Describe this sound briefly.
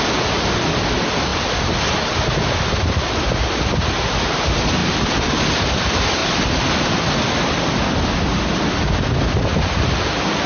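Heavy storm surf breaking and churning on a rocky shore, a steady rushing wash, with strong wind buffeting the microphone in low gusts.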